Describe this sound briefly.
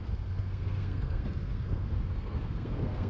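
Off-road safari vehicle driving on a dirt track: a steady low engine and road rumble with wind buffeting the microphone.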